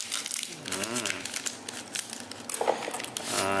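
Plastic noodle packet crinkling and rustling as it is cut open with scissors and handled, with short sharp crackles throughout.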